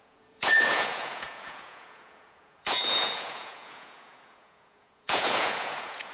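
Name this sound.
revolver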